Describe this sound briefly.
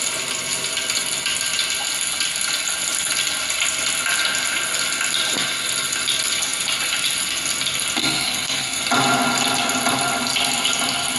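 Experimental atmospheric sound piece made with popping candy, a straw and kitchen utensils.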